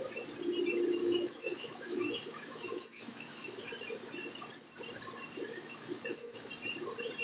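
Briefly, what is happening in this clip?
Evening insect chorus.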